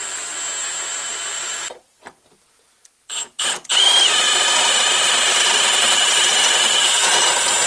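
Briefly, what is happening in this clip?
Cordless drill boring a hole through a welded metal bracket clamped in a bench vise.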